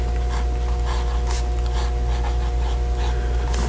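Broad steel-and-gold nib of a Platinum 3776 fountain pen faintly scratching across paper in short strokes as numerals and letters are written, over a steady low electrical hum.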